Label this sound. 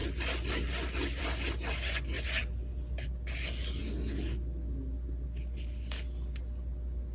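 spoon stirring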